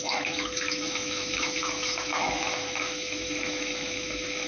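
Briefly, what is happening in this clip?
Grape Fanta being poured from a bottle into a bowl over an egg: a steady splashing trickle with fizzing foam.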